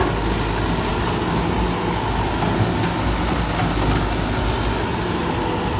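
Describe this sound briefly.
Caterpillar 312 hydraulic excavator's diesel engine running steadily while the machine travels on its crawler tracks, with a few light clicks.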